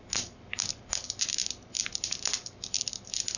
Sound effects > Objects / House appliances
Recorded on Yeti Nano. Literally, beads, on a clothing deco.
door, Beads, curtain